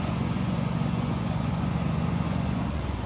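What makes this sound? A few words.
lawn tractor engine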